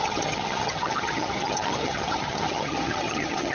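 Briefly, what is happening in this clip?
A small mountain stream trickling over rocks, a quiet, steady burble of running water.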